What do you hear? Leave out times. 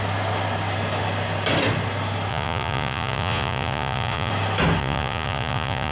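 An oven dish in a water bath is lifted out of the oven.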